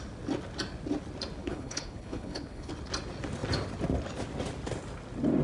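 Close-miked, closed-mouth chewing of a bite of lobster tail: soft, irregular wet clicks and smacks of the mouth, several a second.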